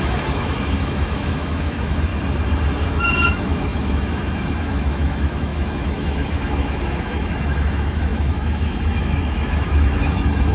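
Container flat wagons of an intermodal freight train rolling past: a steady, loud low rumble of wheels on rail, with one brief high squeal about two and a half seconds in.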